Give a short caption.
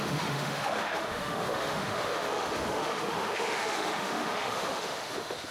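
Skateboard on Better Skateboarding wheels rolling over concrete, with sharp clacks of tricks being popped and landed and trucks grinding on concrete curb edges, across several separate takes.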